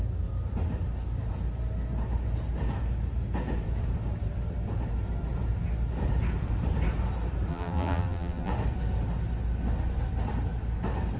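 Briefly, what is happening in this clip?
Interior running sound of a JR West 207 series 2000-subseries electric train, in motor car KuMoHa 207-2012 with Mitsubishi IGBT VVVF inverter drive: a steady rumble of wheels on rail with scattered clicks and knocks from the track and faint whining tones.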